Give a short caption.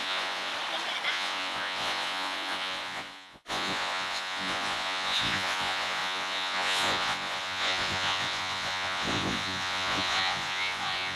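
Shallow, fast river water rushing over a riffle.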